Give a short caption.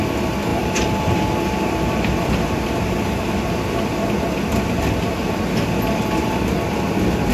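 Tram running along its track, heard from inside the car: a steady rumble of wheels on rails with a constant high whine over it, and a few light clicks.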